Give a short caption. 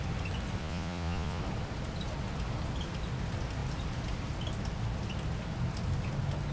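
Steady light rain falling, with scattered drips ticking, a low steady rumble underneath and a few faint short high chirps.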